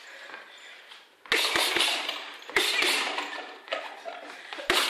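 Boxing gloves punching a floor-to-ceiling double-end ball: three quick flurries of sharp smacks, the first about one and a half seconds in, each flurry a few rapid hits as the ball rebounds on its cords.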